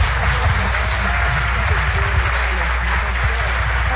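Audience applauding steadily, with voices calling out through the clapping.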